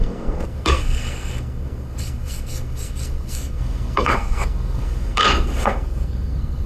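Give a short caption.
Metalworking and assembly sounds: a spiral-flute tap cutting threads into a steel angle.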